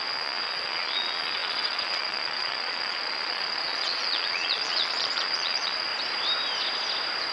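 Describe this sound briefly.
Steady high-pitched insect drone over a constant hiss.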